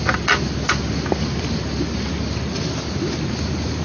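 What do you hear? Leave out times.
Tomato being grated on a flat metal hand grater.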